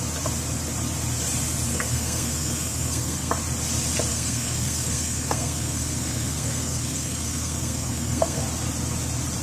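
Squid frying with onions and tomatoes in a stainless steel pan, giving a steady sizzling hiss. A few light knocks sound as a wooden spatula stirs against the pan.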